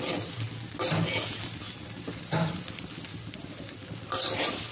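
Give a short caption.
Metal spatula stirring and scraping raw rice as it fries in oil in a karahi, with a steady sizzle underneath.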